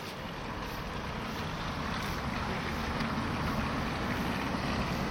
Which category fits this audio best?
Soundscapes > Urban